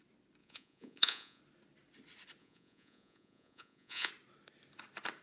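Small plastic clicks and a short scraping slide from a Neewer NW-561 speedlite being handled at its flip-up bounce card. The sharpest click comes about a second in, the slide about four seconds in, and a few light clicks follow near the end.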